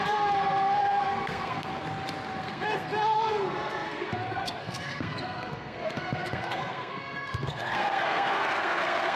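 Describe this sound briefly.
Live gym sound of a basketball game: a basketball bounced on the hardwood court with sharp knocks, under shouting voices of players and spectators.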